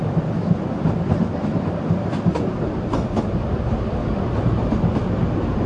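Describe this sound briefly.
A narrow-gauge steam train running, heard from an open wagon behind the locomotive: a steady rumble with the wheels clicking over the rail joints.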